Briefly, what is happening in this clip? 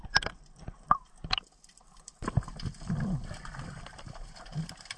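Underwater sound from a diving camera's housing in shallow water: uneven rushing and gurgling of moving water, with scattered sharp clicks and knocks.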